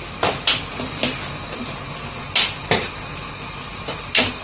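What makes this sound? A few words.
clicks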